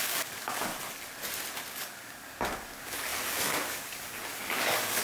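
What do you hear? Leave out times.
Rustling and handling noises with several sharp knocks.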